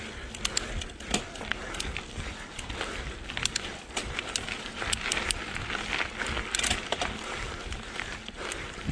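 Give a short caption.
A mountain biker breathing hard and panting while pedalling up a steep climb at race-pace effort, near maximum heart rate. Under it run a low wind rumble and rolling tyre noise.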